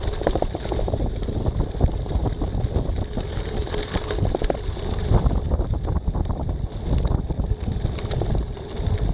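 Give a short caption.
Wind buffeting the camera microphone over mountain bike tyres rolling on a gravel dirt road, with scattered rattling clicks from the bike.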